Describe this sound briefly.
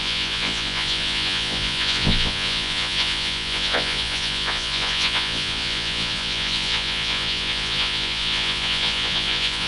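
Potatoes frying in a pan: a steady sizzle with scattered crackling spits.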